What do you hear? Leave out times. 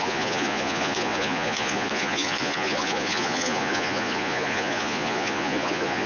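A river flows steadily under a frying pan on a portable gas stove, sizzling with hot fat.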